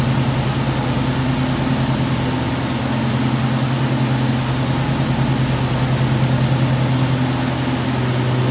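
Steady background machine hum, a low drone with a hiss over it, like a fan or motor running. It stays level throughout, with a few faint light clicks from hand work on the engine, once about three and a half seconds in and twice near the end.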